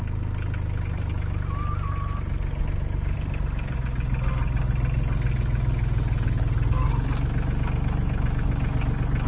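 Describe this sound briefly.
Compact tractor engine running steadily as the tractor drives up with a loaded front-end loader bucket, growing gradually louder as it comes closer.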